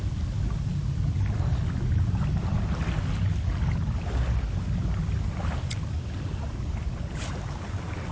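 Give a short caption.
Wind buffeting the microphone in a steady low rumble.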